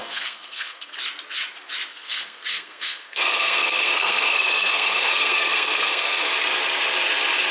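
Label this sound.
pet dryer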